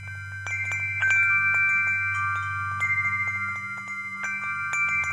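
Wind chimes ringing: many clear tones struck at irregular moments and left to ring, overlapping one another, over a low steady drone.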